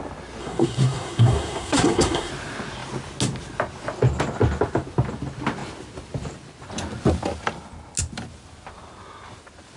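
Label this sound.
door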